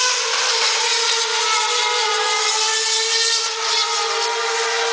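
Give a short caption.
Several racing cars' engines at high revs, their pitches sliding up and down as they accelerate and change gear, with one steady held note under them.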